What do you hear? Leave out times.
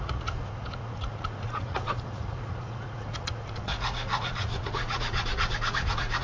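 Utility-knife blade shaving and scraping a carved wooden lure body, heard as scattered small cuts and ticks.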